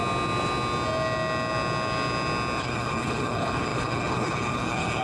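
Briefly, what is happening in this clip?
Steady electrical whine and hum of a Meitetsu 3150-series electric train standing at the platform with its auxiliary equipment running.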